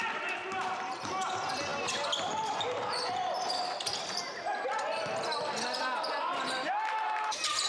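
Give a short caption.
Basketball game in a large sports hall: overlapping shouts and chatter from players and spectators, with a basketball bouncing on the court.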